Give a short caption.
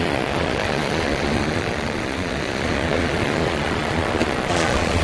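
Ocean surf breaking on a sandy beach: a steady wash of waves, with some wind.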